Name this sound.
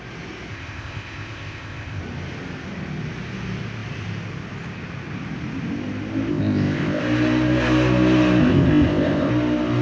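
vehicle engine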